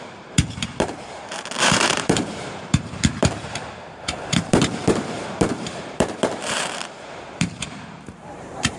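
Aerial fireworks bursting in a quick, irregular string of sharp bangs, well over a dozen in a few seconds, with two brief stretches of hissing crackle among them.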